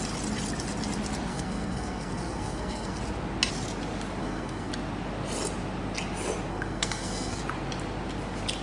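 Metal spoon scraping and clinking against a ceramic bowl while stirring and scooping a soft mixture, with a few sharp clicks scattered through the second half, over a steady background hiss.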